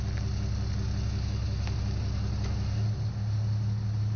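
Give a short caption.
Diesel engine of a Cat 279D compact track loader running steadily under work.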